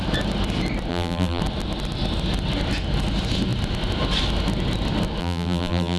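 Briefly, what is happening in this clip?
Steady rumble and rail noise of a moving passenger train, heard from inside the carriage.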